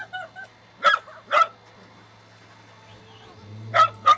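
Long-haired dachshund giving a few short whines, then barking sharply four times in two pairs, about a second in and again near the end.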